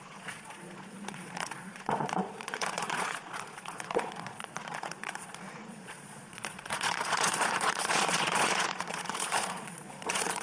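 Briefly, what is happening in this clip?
Packaging crinkling and rustling in several bouts as it is handled, with two sharp knocks of something set down on a table in between.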